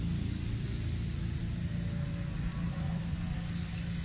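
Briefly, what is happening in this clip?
Modified hill-climb race cars driving slowly past one after another, their engines running at low revs with a steady low drone.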